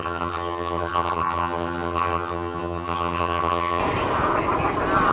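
Greylag geese honking: louder nasal calls about a second in, again near two seconds, and again near the end, over a steady background of many overlapping goose calls.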